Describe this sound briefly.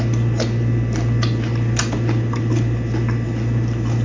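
Eating with the bare hand: chewing, smacking and soft squishing as rice and chicken are picked from a plate and fingers are licked, with scattered small clicks.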